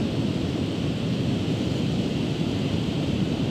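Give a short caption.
Rough surf breaking and washing onto a sandy beach: a steady rushing noise that swells a little a few times, with wind on the microphone.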